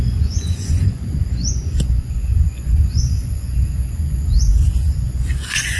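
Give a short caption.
Outdoor ambience over a low rumble.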